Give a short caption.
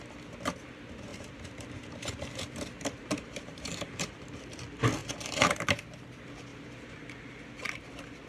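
Cardboard and plastic toy packaging being opened and handled.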